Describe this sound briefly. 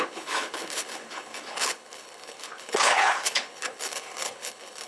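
Scattered light taps, knocks and clatter of vegetables and clear plastic food containers being handled on a kitchen counter.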